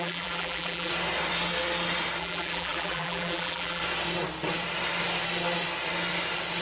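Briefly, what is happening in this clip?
High-pressure washer running without a break: a steady motor hum under the hiss of the water jet spraying against a ship's hull.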